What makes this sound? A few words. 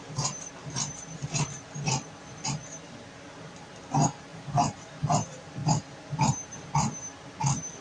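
scissors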